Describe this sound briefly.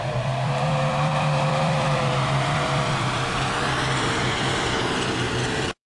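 Off-road SUV's engine revving under load as it drives through a muddy rut.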